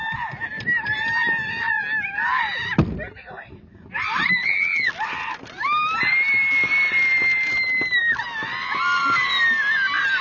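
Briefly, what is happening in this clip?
People screaming in fright inside a car: long, high-pitched screams.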